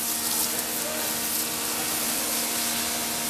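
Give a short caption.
Pressure washer spraying a jet of water onto a cow's hide and the wet concrete floor: a continuous hiss over the steady hum of the washer's motor.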